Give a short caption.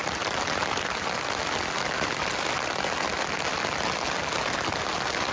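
Steady rain falling onto the wet shell of a roof-top tent, a constant hiss with scattered drop ticks.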